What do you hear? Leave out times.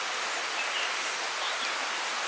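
Outdoor jungle-creek ambience.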